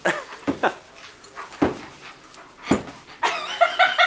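Dogs play-wrestling: a few short, sharp barks about a second apart, then a quick run of high-pitched yips near the end.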